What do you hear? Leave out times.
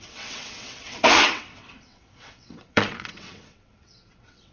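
Plastic set-top-box front-panel housing being handled and pulled apart on a workbench: a run of irregular clacks and knocks.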